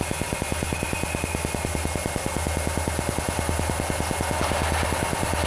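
A set of Southern Pacific diesel helper locomotives running light toward the listener. Their engines give a steady low rumble that fills out near the end as the units come close.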